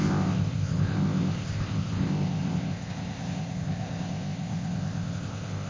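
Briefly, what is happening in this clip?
Nissan RB25DET turbocharged straight-six running just after reassembly with new cam seals. It idles steadily.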